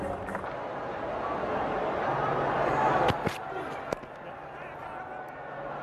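Cricket ground ambience with a haze of distant voices that swells and then thins. About three seconds in comes a sharp crack of bat on ball, with a second click just after it.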